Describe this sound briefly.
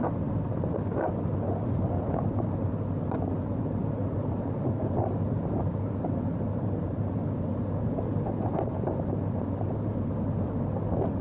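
Kitchen knife cutting ridge gourd into chunks on a plastic chopping board.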